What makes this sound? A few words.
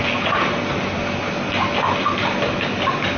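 jar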